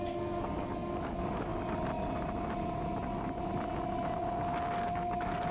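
Local passenger train running: a continuous rumble and rattle with a steady whine that rises slightly in pitch, and wind buffeting the microphone.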